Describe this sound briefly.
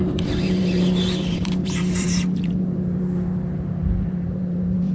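A boat motor running steadily at one unchanging pitch, with a few light clicks over it.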